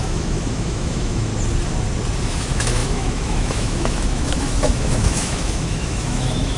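Outdoor background: a steady low rumble with a few short clicks and rustles between about three and five and a half seconds in, and faint bird chirps.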